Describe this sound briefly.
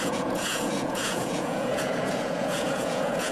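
Water squirted from a hand spray bottle onto a red-hot Zircaloy tube.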